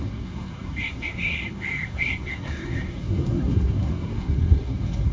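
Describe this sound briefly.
Wind rumbling on the microphone.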